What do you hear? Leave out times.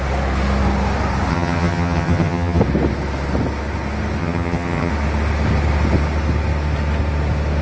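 Car driving at highway speed, heard from inside the cabin: a steady low engine drone under a broad rush of tyre and road noise.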